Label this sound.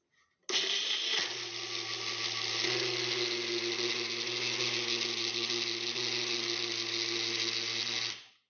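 mixer grinder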